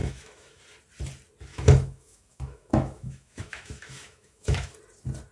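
Hands shaping soft yeast dough into balls on a floured wooden tabletop: irregular thumps of the dough and hands against the wood, with rubbing between them. The loudest knock comes a little under two seconds in.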